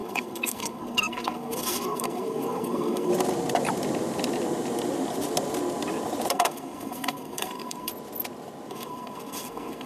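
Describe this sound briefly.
Wooden cabinet-door parts knocking and sliding on a worktable as a door frame's rails, stiles and panel are dry-fitted together.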